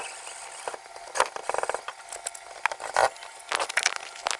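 Irregular clicks, taps and scratchy rustles of hands working at a white plastic ceiling lamp socket with a cordless drill-driver held close by. A short buzz comes a little under two seconds in.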